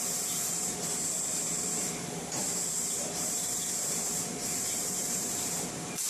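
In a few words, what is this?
tire inflation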